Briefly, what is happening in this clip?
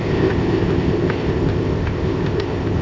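Steady road and tyre noise with a low hum inside a 2010 Chevy Cobalt's cabin as it drives a snow-covered highway.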